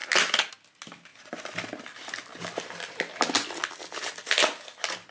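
Plastic and paper packaging of a blind-box toy capsule crinkling and tearing as it is peeled open by hand, in irregular crackly rustles with a short lull about half a second in.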